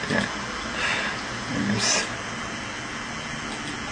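A man's soft, breathy chuckles and breaths close to the microphone as his laughter tails off, with the brightest exhale about two seconds in, over a steady low hiss.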